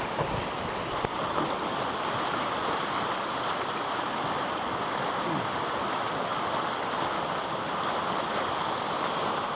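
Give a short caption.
Whitewater rapids rushing steadily around a river standing wave, close to the microphone.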